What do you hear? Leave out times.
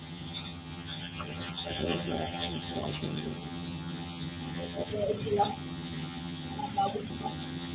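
Insects giving a steady, high-pitched drone, with scattered bird chirps over it.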